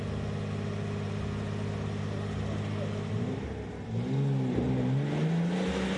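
Off-road 4x4 vehicle's engine running steadily, then revving up and down from about halfway through, with a rush of hiss building near the end.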